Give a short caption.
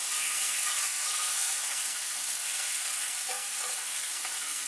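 Chicken pieces searing in hot oil in a skillet.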